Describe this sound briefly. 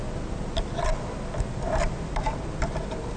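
Metal spatula scraping and tapping at the brass cup of a Casagrande liquid-limit apparatus, working soil off it. It makes irregular clicks and short metallic taps, some with a brief ring.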